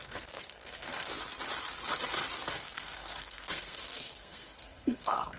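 Clear plastic packaging bag crinkling and crackling as it is handled and opened around a pair of pink slippers. A brief voice sound comes near the end.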